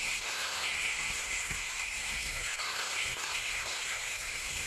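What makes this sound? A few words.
angle grinder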